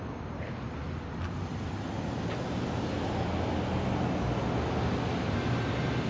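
Norfolk Southern diesel freight locomotive approaching, its low engine rumble slowly growing louder over a steady background hiss.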